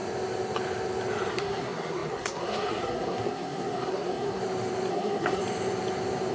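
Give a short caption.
Steady fan-like hum of bench test equipment, with four light clicks of an oscilloscope's front-panel buttons being pressed.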